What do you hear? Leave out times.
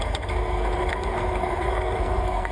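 Class 3 off-road race truck driving on a dirt road, heard from inside the cab: the engine runs at a steady pitch under a deep rumble of road noise.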